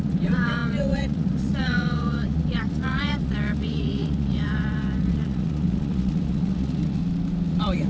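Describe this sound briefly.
Steady low drone of a Jeep's engine and tyres at highway speed on a wet road, heard from inside the cabin, with voices talking over it at times.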